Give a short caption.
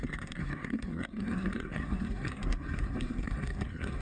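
Mountain bike riding fast down a dirt singletrack, heard through an action camera's microphone: loud, steady wind buffeting over the rumble of tyres on the trail and small rattling knocks from the bike.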